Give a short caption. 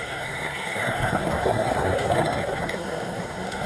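Scuba diver breathing through a regulator underwater.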